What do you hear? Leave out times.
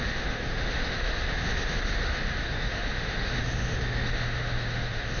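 Yamaha XJ6 Diversion 600's inline-four engine running steadily at cruise, under a steady rush of wind and road noise.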